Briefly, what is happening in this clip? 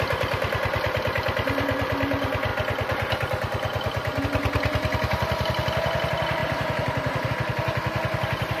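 Kubota K75 walking tractor's single-cylinder diesel engine running steadily with an even, rapid firing beat as it pulls a trailer loaded with coconuts.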